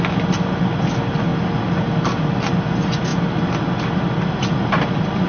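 Crabs being eaten by hand: scattered short cracks and clicks of shell being broken and picked, with mouth sounds of eating, over a steady low hum.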